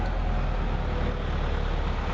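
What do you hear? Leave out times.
Isuzu Elf box truck's diesel engine running as the truck drives up and comes close, a steady low rumble.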